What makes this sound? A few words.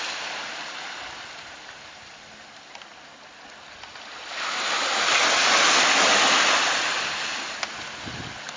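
waves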